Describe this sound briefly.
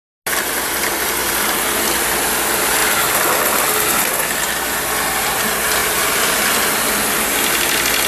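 ILIFE A4 robot vacuum cleaner running.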